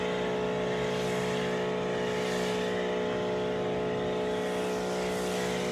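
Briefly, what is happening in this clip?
Electric pressure washer running with a steady motor whine over the hiss of the water spray.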